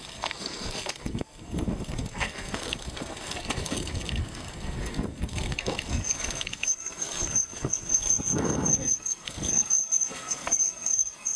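Walking noise: footsteps on frozen ground, with wind and handling noise on a handheld camera's microphone coming in irregular low surges and knocks. A thin, high, rapidly pulsing whine joins about five and a half seconds in and runs until near the end.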